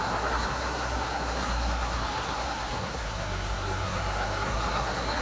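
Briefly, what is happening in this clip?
Detroit Diesel 6-71 turbocharged two-stroke inline-six marine diesel running steadily.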